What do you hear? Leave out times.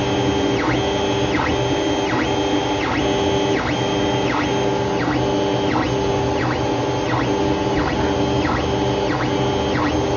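Geeetech A20M 3D printer printing: its stepper motors whine in short, quickly repeating moves.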